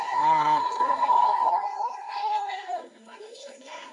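A single long, steady high-pitched note, sinking slightly in pitch before it stops about three seconds in, with voices talking over it.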